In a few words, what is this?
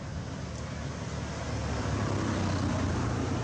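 vehicle engine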